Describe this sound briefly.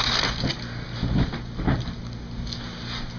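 Paper crinkling and crackling as it is handled.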